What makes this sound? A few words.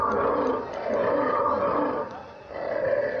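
dinosaur roar recording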